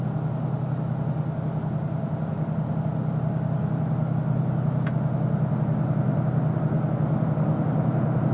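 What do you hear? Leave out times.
JR Freight DF200 diesel-electric locomotive's engines working, heard from a distance with the train not yet in sight: a steady low engine hum.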